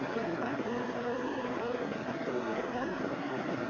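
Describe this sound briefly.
Torrential thunderstorm downpour in high wind: a loud, steady roar of rain with no thunder claps.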